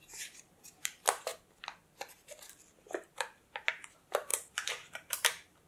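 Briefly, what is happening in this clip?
Foil-lined paper wrapper of a butter block crinkling and rustling as it is peeled open and folded back by hand, in many short, irregular crackles.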